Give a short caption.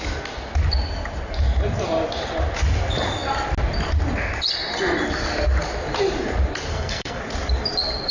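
Table tennis rally in a large sports hall: a celluloid ball clicking repeatedly off bats and the tabletop, with thuds of footwork and short squeaks on the wooden floor. Voices and the play at other tables sound in the background of the echoing hall.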